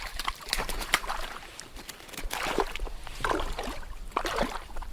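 Water splashing and sloshing beside a float tube as a small hooked trout thrashes at the surface and is landed, with irregular splashes and gurgles throughout.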